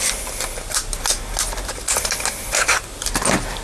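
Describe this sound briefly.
Scattered clicks and light knocks of hard plastic and metal camera gear being handled: a Zenmuse X5 gimbal camera being unclipped from the DJI Osmo handle and its adapter and set down on a workbench mat.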